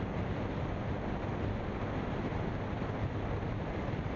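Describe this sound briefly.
Wind buffeting the microphone of a moving motorcycle, a steady rush with the engine's low hum underneath.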